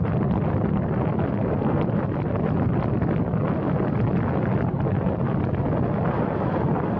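Steady wind rumble on the microphone of a camera mounted on a moving car's roof, mixed with the car's road and tyre noise.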